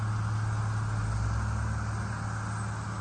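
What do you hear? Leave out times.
Heavy diesel machinery running loudly and steadily: a John Deere 544K wheel loader working its bucket in a mulch pile and driving to the feed, over the constant deep drone of a Morbark tub grinder's engine.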